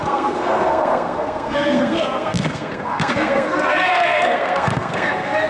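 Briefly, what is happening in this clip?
Footballers shouting and calling to each other, some calls held long, with several sharp thuds of a football being kicked on artificial turf.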